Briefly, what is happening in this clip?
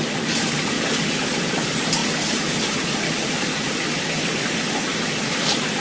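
Steady rain falling, a constant hiss with scattered sharp ticks of drops.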